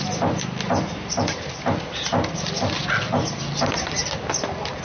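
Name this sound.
plant rustling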